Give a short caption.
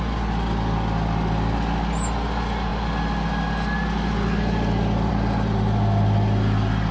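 Case 580 backhoe loader's engine running steadily under working load, heard from inside the cab.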